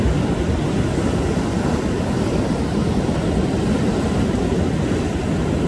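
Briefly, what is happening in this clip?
Sea waves breaking and washing over a rocky shore: a steady, loud rush of surf with a deep low rumble.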